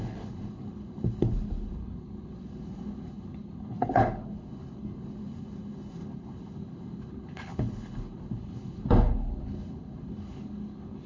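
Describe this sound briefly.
White cardboard AirPods Pro box and its paper inserts being handled and opened: scattered knocks and taps.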